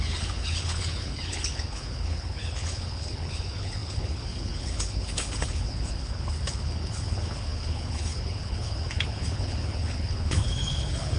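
Forest ambience: a steady, high insect drone over a low rumble, with scattered faint clicks and a short rising bird chirp near the end.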